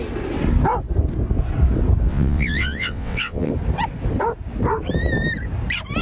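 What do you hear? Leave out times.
A dog whining and yipping in short, high-pitched calls, one held a little longer, over a steady low rumble.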